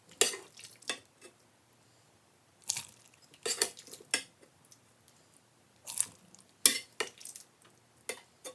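A ladle scooping cooked soup vegetables out of a pot and tipping them into a glass blender jar: scattered short clinks and knocks of the utensil on the pot and jar, mixed with soft wet plops of the vegetables landing.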